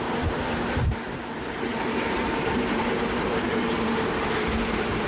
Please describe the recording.
Sound effects > Vehicles
tram passing near
Tram passing by a busy nearby road. Recorded on a walkway next to the busy road, using the default device microphone of a Samsung Galaxy S20+. TRAM: ForCity Smart Artic X34
tram, transport, urban